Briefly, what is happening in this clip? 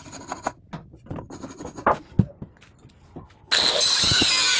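Power saw cutting wood for a door tenon.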